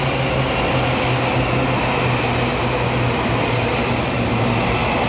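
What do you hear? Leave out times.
Seibu electric commuter train passing over a level crossing.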